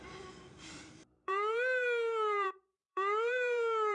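Emergency vehicle siren giving two short wails, each rising then falling in pitch, with a brief gap between them. Before the first wail there is about a second of faint background noise that dies away.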